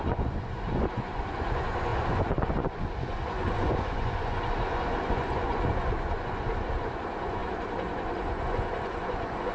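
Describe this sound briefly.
Wind buffeting the microphone on a moving e-bike, a loud, gusting rumble over steady riding noise.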